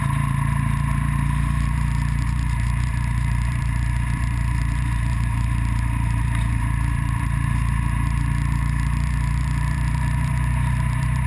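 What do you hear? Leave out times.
Motor vehicle running at a steady cruise along the road: an even engine drone with a steady whine and continuous road and wind rush.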